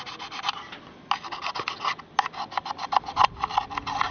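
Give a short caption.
Small metal hand file scraping quickly back and forth inside the mouth of a polymer PMag magazine body. It is breaking and chamfering the sharp inside edge so the follower can pass smoothly into the magazine extension.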